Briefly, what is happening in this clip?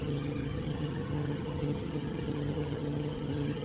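Steady low hum of a running household appliance, with a faint constant tone over a low rumble.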